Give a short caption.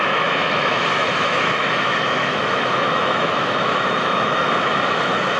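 Jet engines of a Boeing 787-9 Dreamliner at taxi power, a steady rushing hum with a high whine held on one pitch.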